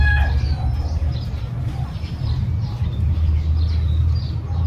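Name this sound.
rooster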